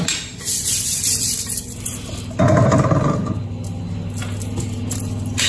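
Pastry-making handling noise on a wooden worktop: light taps early on, then a loud knock with a short metallic ring a little before halfway as metal kitchenware meets the board, followed by steady rolling of pastry dough with a stainless-steel rolling pin.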